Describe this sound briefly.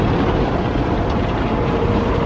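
Automatic car wash heard from inside the car.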